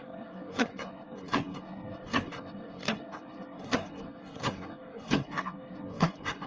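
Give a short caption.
Kitchen knife chopping garlic chives on a plastic cutting board.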